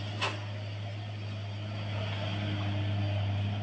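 Heavy truck's diesel engine running with a steady low hum, growing a little louder from about two seconds in. A single brief sharp snap sounds about half a second in.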